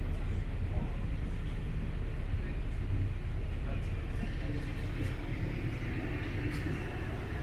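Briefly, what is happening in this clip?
Steady engine and road rumble heard from inside a city bus, with scattered rattles and knocks from the cabin.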